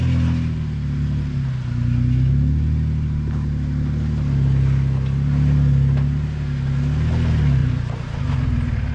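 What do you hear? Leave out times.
Off-road 4x4's engine running under light throttle as the vehicle creeps over rock.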